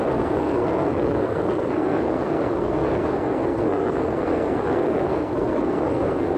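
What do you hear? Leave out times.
Steady rushing noise inside a moving car: road and wind noise heard from the cabin, even in level throughout.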